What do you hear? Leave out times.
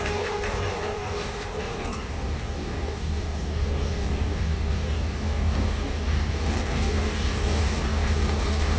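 Two coupled diesel-electric locomotives running light, their engines drumming steadily and growing louder as they come close.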